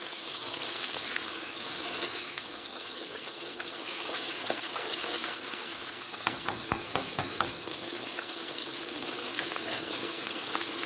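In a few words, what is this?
frying food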